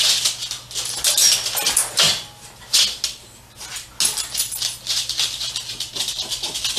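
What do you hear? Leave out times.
Small dog left home alone, whining and whimpering in short high-pitched cries mixed with many quick clicks and taps.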